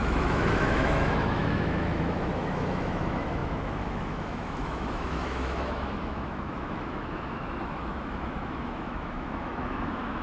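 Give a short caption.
City road traffic going by, a steady wash of cars and engines.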